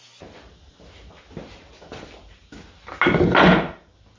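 Maple and sapele boards being handled on a workbench: a few light knocks and rubs of wood, then a louder clatter of wood on wood about three seconds in.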